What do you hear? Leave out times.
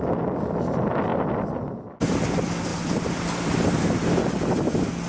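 Wind buffeting the microphone over the rush of sea water aboard a sailing yacht under way.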